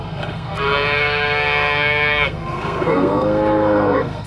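Calves mooing: two long calls, the first held steady at a fairly high pitch, the second lower and arching up then down, with another call starting at the very end.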